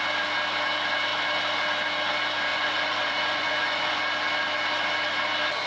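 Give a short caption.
Harrison 140 metal lathe running steadily while a small pipe fitting is taper-turned, its geared headstock giving a whine of several steady tones over a mechanical hiss. The tone shifts slightly a few times.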